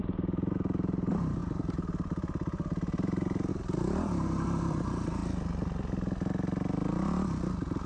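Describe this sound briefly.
Yamaha WR250F's single-cylinder four-stroke engine running as the dirt bike is ridden, heard from on the bike, its pitch rising and falling repeatedly as the throttle opens and closes.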